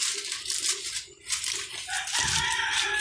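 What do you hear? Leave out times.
Aluminium foil crinkling and crackling in repeated bursts as it is folded and pressed around the fish.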